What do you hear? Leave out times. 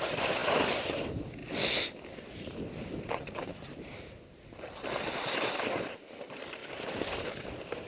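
Skis scraping and hissing over wind-crusted snow under a steady rumble of wind on the microphone.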